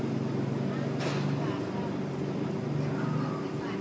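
An engine running steadily at idle, a low even hum, with a brief hiss about a second in.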